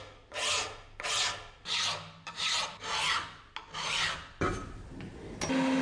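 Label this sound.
file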